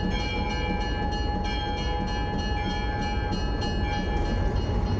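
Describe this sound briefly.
Locomotive moving slowly past, with steam engine No. 93's tender rolling by.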